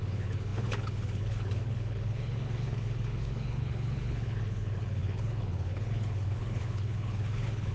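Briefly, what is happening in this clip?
Off-road side-by-side (UTV) engine running steadily at an even speed along a trail, with a few brief knocks and rattles.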